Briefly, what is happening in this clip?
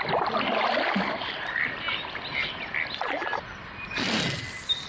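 Shallow river riffle rushing past a kayak.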